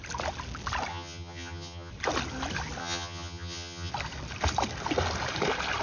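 Pool water splashing and sloshing as small children paddle and kick through it, an irregular patter of splashes that grows louder and busier from about four and a half seconds in.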